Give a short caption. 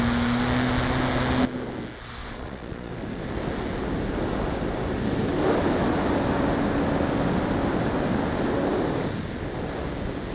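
Brushless electric outrunner motor (RimFire 42-50-100) and propeller of a Great Planes Eagle 580 RC aerobatic plane in flight, with heavy wind rush over an on-board microphone.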